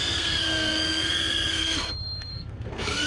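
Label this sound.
electric fishing reel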